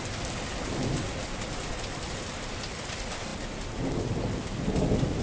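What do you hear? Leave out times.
Heavy rain pattering steadily on wet tarmac.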